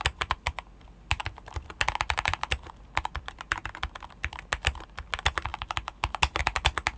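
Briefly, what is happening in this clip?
Typing on a Keychron K6 mechanical keyboard with lubed Gateron Brown switches and stock OEM keycaps, the board modded with tape, PE foam, a silicone case pour and plumber's-grease stabilizers: a fast, irregular run of keystrokes with a few short pauses.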